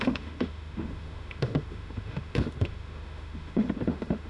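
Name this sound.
handling noise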